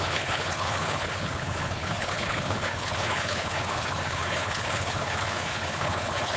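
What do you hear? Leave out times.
County 1884 tractor's diesel engine running steadily under load while pulling a multi-furrow plough, with a steady hiss over the engine.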